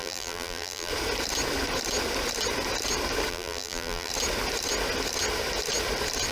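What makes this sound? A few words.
waterfall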